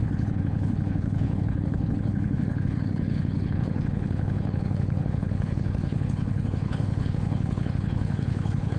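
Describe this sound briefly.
Cruiser motorcycle engine running under way with wind rushing past.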